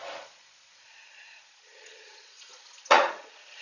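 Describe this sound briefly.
Hands squeezing and working wet, crumbly bread dough in a plastic bowl.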